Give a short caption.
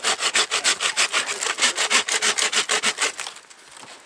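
Hand bow saw cutting through a branch with quick back-and-forth strokes, in two runs with a brief lighter pause between.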